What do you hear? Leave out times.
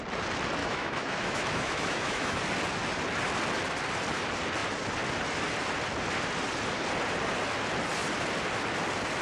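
Steady rush of wind over the camera microphone on a motorcycle riding at highway speed, mixed with road noise, with no clear engine note.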